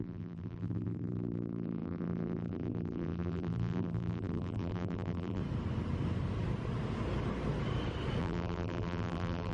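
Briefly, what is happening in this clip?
Steady running noise of a Yamaha NMAX scooter being ridden in dense traffic, its engine mixed with road noise and the engines of other scooters close around.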